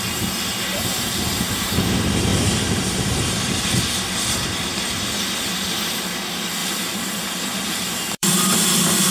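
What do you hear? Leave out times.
GWR Hall class steam locomotive No. 5972 'Hogwarts Castle' in steam, with a steady hiss of escaping steam.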